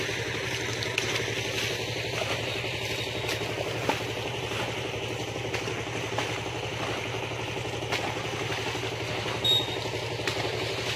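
An engine running steadily, with a few faint clicks and a short knock about nine seconds in.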